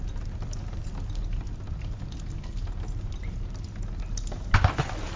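Sparse water drips over a steady low machinery hum, then a sudden sharp hit followed by a short burst of hiss near the end.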